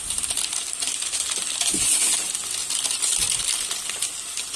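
Plastic-foil seasoning sachet crinkling as it is squeezed and shaken over the pan to sprinkle out masala powder. The crinkling comes in stronger spells about one and a half and three seconds in, over a steady sizzle from the frying noodles.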